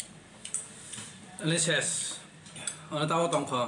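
Wooden chopsticks clicking and scraping against ceramic bowls while noodles are eaten. A person's voice is heard briefly around the middle and again near the end, louder than the clicks.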